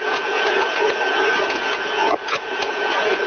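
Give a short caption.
Single-stage rotor–stator compressor rig running at about 80% of design speed: a steady rushing noise with a thin, steady high whine.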